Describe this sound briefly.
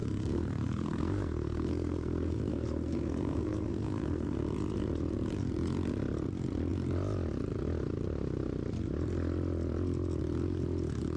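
Pit bike engine running steadily under way, with wind rushing over the microphone.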